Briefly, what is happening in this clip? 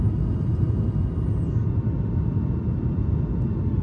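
Boeing 737 MAX 8 cabin noise heard from a window seat: the steady, deep rumble of the CFM LEAP-1B engines and airflow in flight.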